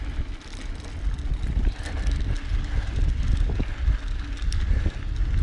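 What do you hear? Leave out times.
Mountain bike being ridden along a dirt trail: a steady low rumble of tyres and wind, broken by frequent clicks and rattles from the bike over rough ground.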